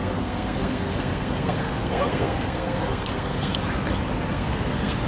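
Steady outdoor background rumble, with a few faint short high clicks or chirps past the middle.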